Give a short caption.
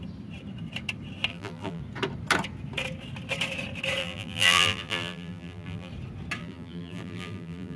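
Irregular small metallic clicks, taps and short rattles as welding wire is threaded from its spool into a MIG welder's wire feeder and the feeder's rollers and tension arm are handled, over a steady low hum.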